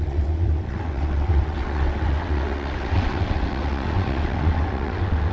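Wind rumbling on the microphone over the steady wash of ocean surf breaking on the beach, with the surf swelling about one to three seconds in.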